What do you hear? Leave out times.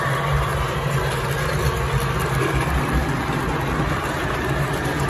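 S gauge model freight train running past on the track: a steady low hum with the rumble of the cars' wheels on the rails.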